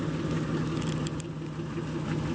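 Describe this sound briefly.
Chevrolet 283 small-block V8 idling steadily with an even, low drone.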